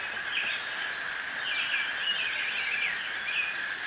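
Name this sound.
songbirds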